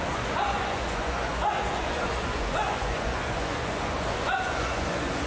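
Four short, high yelping calls about a second apart over steady crowd hubbub.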